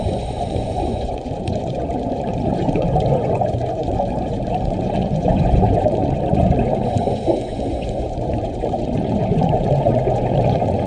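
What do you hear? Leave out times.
A scuba diver breathing through a regulator, heard underwater through a camera housing.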